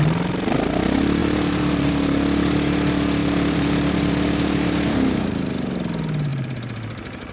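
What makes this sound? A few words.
small engine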